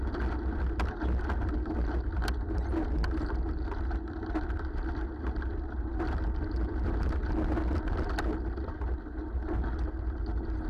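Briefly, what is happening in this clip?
Riding noise of an older touring bicycle recorded from its handlebars: a steady low rumble of wind and tyres on tarmac.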